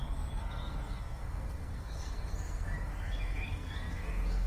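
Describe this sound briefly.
Open-air ambience: a steady low rumble of wind on the microphone.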